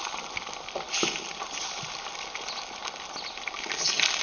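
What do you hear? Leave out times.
Chicken wings frying in hot oil: a sizzle that comes and goes in three stretches, with a few sharp clicks in between.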